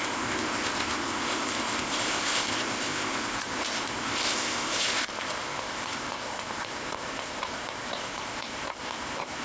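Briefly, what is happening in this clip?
A cleaver chopping on a round wooden chopping board.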